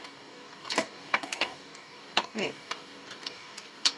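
Irregular metal clicks and clinks of a ratchet, wobble extension and socket being worked against a starter bolt deep in the engine bay, the socket not staying on the bolt.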